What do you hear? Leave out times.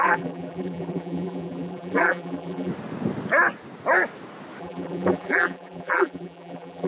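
A dog barking in play: about twenty short, sharp barks, some alone and some in quick runs of two or three, over a steady background rush.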